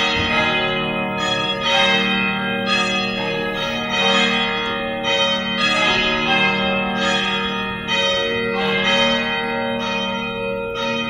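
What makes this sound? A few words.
church bell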